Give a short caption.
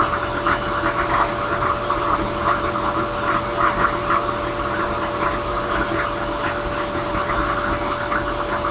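Drill press spinning a sanding drum, a steady motor hum with a constant whine, and the rasp of briar wood held against the abrasive sleeve while a pipe bowl is shaped.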